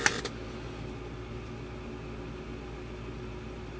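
Steady low mechanical room hum, like a fan or appliance running, with a single short click about a quarter second in.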